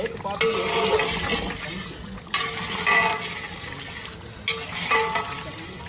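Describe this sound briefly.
A long metal ladle stirring thick curry in a large aluminium cooking pot.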